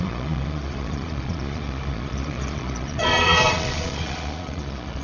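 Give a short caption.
Diesel freight locomotive horn sounding three blasts.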